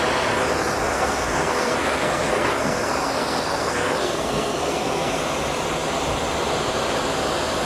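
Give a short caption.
Handheld gas torch flame hissing steadily as it heats lead body solder on a steel car panel, with a few faint knocks.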